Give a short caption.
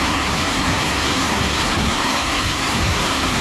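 Öxararfoss waterfall and the rapids below it rushing steadily, a dense, even roar of falling and tumbling water, with wind gusting on the microphone as an uneven low rumble underneath.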